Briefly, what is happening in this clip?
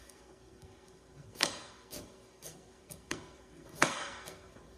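Chef's knife chopping carrots on a plastic cutting board: irregular knocks of the blade striking the board, three of them much louder than the rest.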